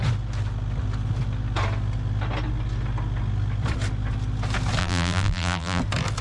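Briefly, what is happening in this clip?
Kubota KX057-5 mini excavator's diesel engine running steadily while its bucket smashes a wooden kiln apart, with repeated cracking and splintering of boards.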